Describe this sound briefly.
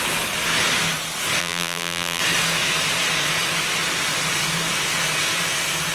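An 0-4-0 saddle-tank steam locomotive's safety valves blowing off: a loud, steady hiss of escaping steam, the sign of a boiler at full working pressure.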